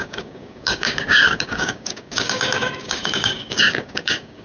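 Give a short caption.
Metal spoon scraping and scooping soft freezer frost in a bowl: gritty crunching scrapes and clicks of the spoon against the bowl, in several runs with short pauses between them.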